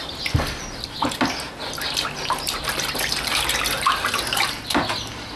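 Green scouring pad scrubbing the rusty blade of a pair of garden shears in a tub of shallow water: uneven scratchy strokes and water splashes, with many small clicks.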